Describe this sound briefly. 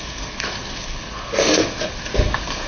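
Close-up chewing and slurping of noodles.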